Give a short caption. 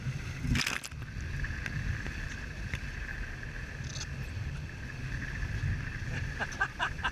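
Wind buffeting the microphone and water rushing along the hull of a Prindle 18-2 catamaran sailing fast through chop.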